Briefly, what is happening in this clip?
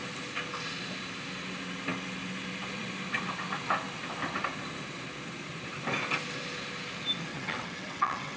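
Flowing river water over stones with a distant machine hum.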